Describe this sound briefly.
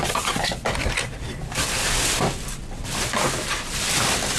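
Scattered light taps, knocks and soft rustles from handling cardboard card boxes and foil-wrapped trading card packs.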